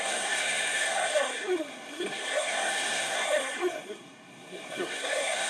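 36-volt DC electric motor on a Curtis 1204 controller whining as it speeds up and slows down about three times, its pitch rising and falling with each press and release of the converted sewing-machine foot-pedal throttle.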